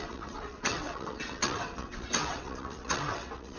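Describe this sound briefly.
Workshop machine noise: a steady low running hum with irregular knocks and clatter over it.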